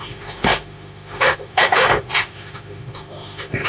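A handful of short, irregular clicks and taps, spaced unevenly, with quiet gaps between them.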